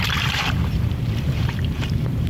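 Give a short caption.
Water hyacinth being pulled by hand from shallow muddy water: splashing and sloshing with plant rustle in three bursts, over a steady low rumble.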